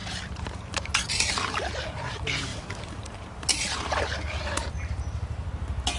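Metal spatula stirring taro cubes through water in an iron wok, scraping and clinking against the pan with splashing, over a steady low rumble.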